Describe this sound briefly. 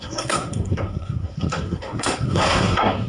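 Clicks and light knocks of a wooden bird cage's parts being handled and fitted together by hand.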